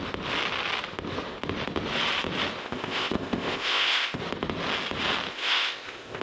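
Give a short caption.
Aerial fireworks going off in a continuous barrage: rapid, dense bangs of bursting shells mixed with crackling, with hardly a gap.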